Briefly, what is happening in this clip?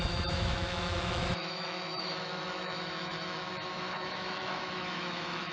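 DJI Phantom FC40 quadcopter's motors and propellers whining steadily in flight.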